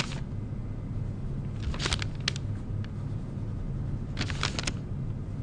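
Paper rustling three times, about two and a half seconds apart, like book pages being turned, with a small click just after the second, over a steady low hum.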